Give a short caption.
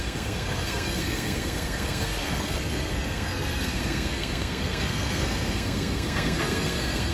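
Covered hopper cars of a freight train rolling past at close range: a loud, steady rumble of steel wheels on the rails, with faint high tones above it.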